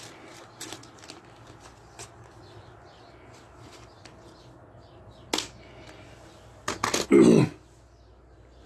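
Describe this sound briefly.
Scattered small clicks and rattles of a plastic puncture repair kit box and its contents being handled on a workbench.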